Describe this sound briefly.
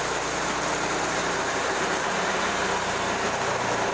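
Engine of a portable band sawmill running steadily.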